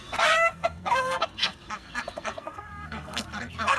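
A flock of chickens clucking and squawking as they crowd in for feed, with several loud calls in the first second and a half and another near the end, over many short clicks.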